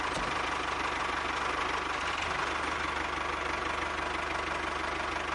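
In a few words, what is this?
tractor engine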